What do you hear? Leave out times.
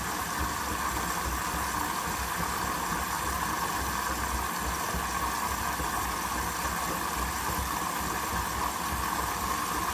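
Hoover WDYN 11746 PG8 washer-dryer's drum turning in the first rinse: sudsy water and a load of rugs and shoes sloshing and tumbling over a steady hum.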